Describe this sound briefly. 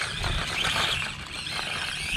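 Small electric motor and gearbox of an Axial SCX24 1/24-scale RC crawler whining in stop-start bursts as it creeps over rocks and leaf litter.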